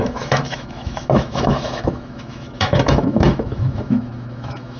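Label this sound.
boxes handled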